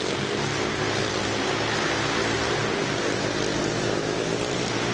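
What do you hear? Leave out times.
Several youth racing quads (ATVs) running together at full race pace. The engines rev up and down over and over as the riders accelerate, shift and back off through the turns and jumps.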